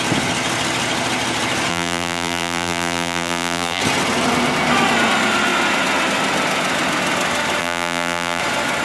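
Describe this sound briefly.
The tow truck's 7.4-litre V8 engine running steadily.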